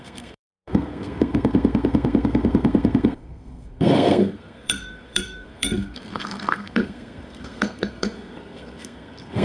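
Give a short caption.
A spoon clinking, tapping and scraping on a black plate as spices are stirred into a red masala paste: sharp clicks and scrapes.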